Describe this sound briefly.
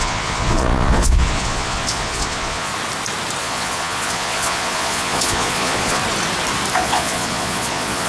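Light rain: faint, scattered drips and ticks over a quiet background.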